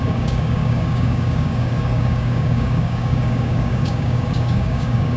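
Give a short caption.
Steady low mechanical hum with a faint steady whine above it, unchanging throughout.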